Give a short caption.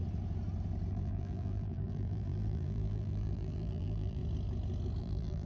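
Supercharged V8 of a 1960s American convertible running steadily at low revs as the car rolls slowly past: a deep, even engine note.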